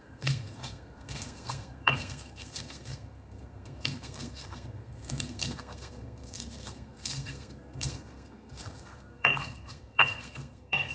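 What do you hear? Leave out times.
Stone pestle pounding and grinding shallots, garlic, bird's eye chilies and salt in a stone mortar (Indonesian cobek and ulekan): irregular knocks and scrapes of stone on stone.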